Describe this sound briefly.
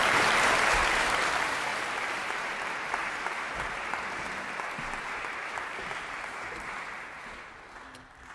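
Concert audience applauding.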